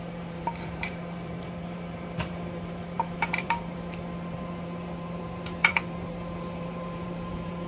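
A metal spoon clinking now and then against a dish while tomato sauce is spooned over a tray of layered vegetables: light scattered clinks, a quick run of them about three seconds in and the loudest about five and a half seconds in. A steady low hum runs underneath.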